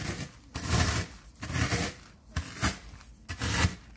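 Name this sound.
snack bag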